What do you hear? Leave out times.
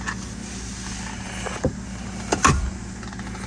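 Nissan 300ZX's 3.0-litre V6 idling with a steady low hum, heard from inside the cabin. Scattered clicks from the interior trim being handled.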